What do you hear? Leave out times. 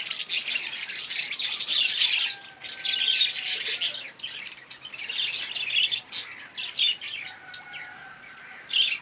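Many small birds chirping and squawking in busy, overlapping bursts that come and go, with a few short whistled notes in between.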